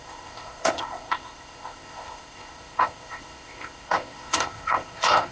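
Irregular sharp clicks and knocks of a screwdriver against the metal carriage rail and plastic parts of an HP OfficeJet 4500 inkjet printer during disassembly, about eight in all, the loudest near the end.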